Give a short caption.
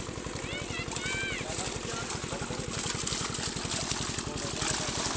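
A small engine runs steadily with a fast, even throb under people's voices.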